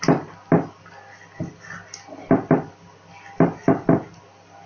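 Kitchen knife cutting through a raw wild goat heart on a wooden cutting board: about eight short knocks as the blade comes down onto the board, some in quick pairs and a quick run of three near the end.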